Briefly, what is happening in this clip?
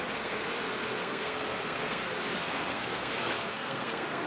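Small waves washing onto the shore in a steady rush of surf.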